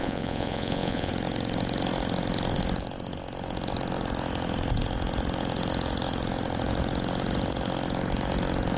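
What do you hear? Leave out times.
A model airplane's 26cc engine, converted to run on nitro fuel, running steadily at high speed in flight.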